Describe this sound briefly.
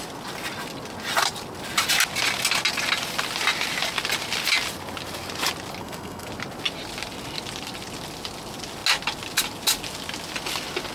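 About a dozen sharp, irregular pops and crackles over a low steady hiss: wet wood burning in a small tent wood stove, mixed with knocks and rustling from gear such as a folding container being handled.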